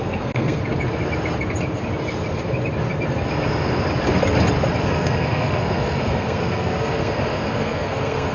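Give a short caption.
Truck engine and road noise heard from inside the cab while driving, steady throughout.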